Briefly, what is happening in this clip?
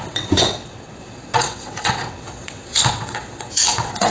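Irregular clicks, knocks and clatter of a round light fitting being handled and taken apart by hand on a workbench, its ballast and plastic base knocking and scraping.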